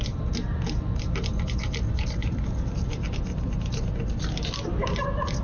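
Rapid scratchy strokes of a drawing tool rubbed back and forth across paper while tracing, several strokes a second.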